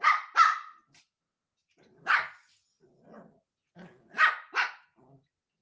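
Small long-haired dog barking in play, with sharp, high barks: a quick pair, a single one, then another quick pair.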